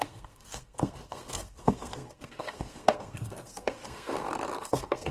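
Stubborn wrapping being picked at, pulled and torn off a cardboard trading-card box: irregular crackles, scratches and small rips, with a longer tearing rasp near the end.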